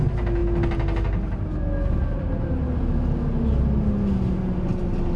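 Scania N280UB city bus driving, heard from inside near the front door: the engine and drivetrain whine drops in pitch midway, then holds steady. Some rattling about a second in.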